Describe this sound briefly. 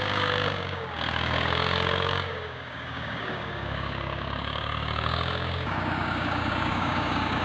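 Diesel farm tractor engines working under load, the engine speed rising and falling as they pull and push soil.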